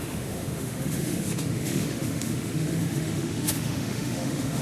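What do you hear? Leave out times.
Steady low rumble of motor-vehicle engines and street traffic.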